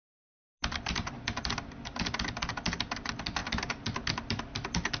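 A fast, dense run of small sharp clicks and taps, like typing on a keyboard, starting about a second in and cutting off abruptly.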